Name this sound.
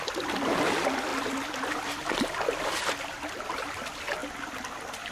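river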